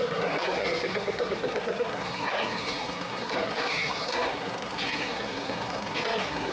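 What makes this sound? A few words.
tram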